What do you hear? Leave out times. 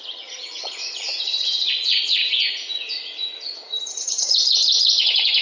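Songbird nestlings begging for food in the nest.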